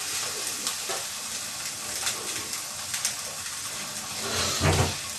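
Pieces of fish frying gently in a skillet over low heat without oil: a faint sizzle with small crackles. A soft bump comes near the end.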